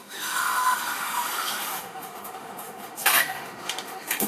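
Water running into a steel saucepan from a wall-mounted water purifier's tap for about a second and a half, then steel pots and utensils clattering, with a few sharp knocks.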